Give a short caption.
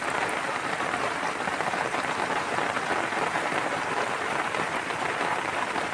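Heavy rain falling steadily, an even wash of drops without a break.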